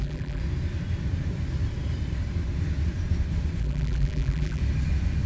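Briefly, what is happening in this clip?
Freight train of boxcars and covered hoppers rolling past, a steady low rumble of wheels on rail, heard from inside a car.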